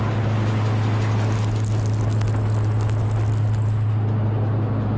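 Bizon Rekord combine harvester running at high revs with its threshing and cleaning gear turning, a loud steady drone, as it blows out leftover chaff and crop residue. A patter of short clicks joins in between about two and four seconds in.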